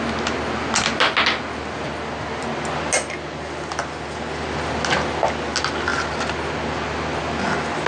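Metal hand tools clinking and knocking against the parts of a chainsaw being taken apart: short sharp clicks, three close together about a second in, then single ones every second or two.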